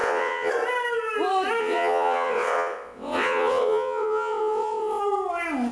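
A Siberian husky and a Labrador retriever howl together in two long, wavering phrases, sliding up and down in pitch. There is a short break about halfway through.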